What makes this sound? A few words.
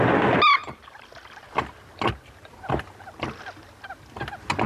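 rowboat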